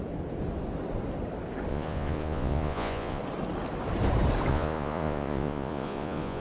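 Ocean surf washing around a wading angler, with wind buffeting the microphone; the water surges louder about two and a half and four and a half seconds in as a swell rolls past.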